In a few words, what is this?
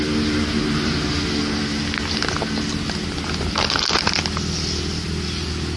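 plastic sack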